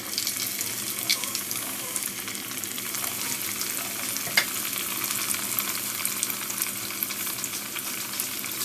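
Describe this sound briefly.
Hot oil sizzling and crackling as filled spring-roll-wrapper pastries deep-fry in a pot.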